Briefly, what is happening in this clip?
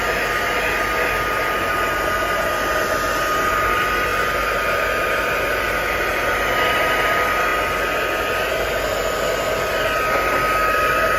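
Embossing heat tool running steadily, a rush of blown air with a steady high whine, drying wet acrylic paint.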